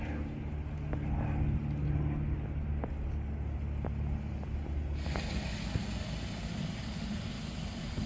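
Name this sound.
engine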